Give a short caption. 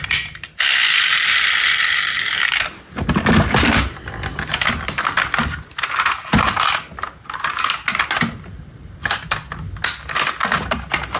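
Small diecast metal model cars being handled: a run of clicks and clacks as their small doors and parts are opened, shut and turned.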